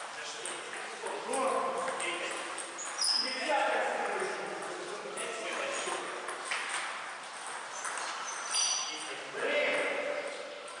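Table tennis rallies: a celluloid ball clicking off rubber paddles and bouncing on the table in quick, irregular succession, with a bright echo in a large tiled hall.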